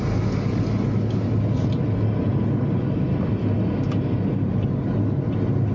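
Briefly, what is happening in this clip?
Steady low rumble of engine and road noise inside a moving vehicle's cabin, with a few faint light ticks over it.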